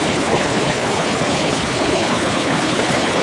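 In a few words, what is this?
floodwater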